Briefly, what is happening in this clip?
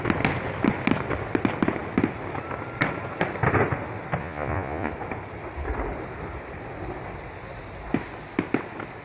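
Aerial fireworks bursting.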